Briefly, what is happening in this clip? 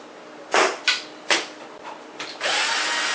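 Cordless drill/driver backing out Phillips screws from a ceiling light-fixture mounting strap.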